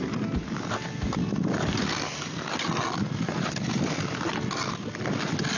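Ice skate blades scraping and gliding over rough, snow-dusted natural ice in a steady rhythm of strides, about one stroke a second.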